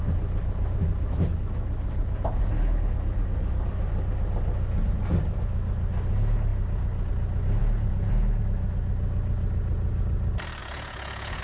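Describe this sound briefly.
Land Rover Discovery 1 engine running as the truck is driven, heard from inside its stripped-out cabin as a steady low drone that rises and falls a little with the throttle.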